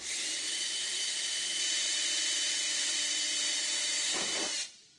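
Cordless drill running at a constant full speed with a steady high whine, drilling pilot holes through the aluminium skin into a rib. It starts abruptly and cuts off near the end.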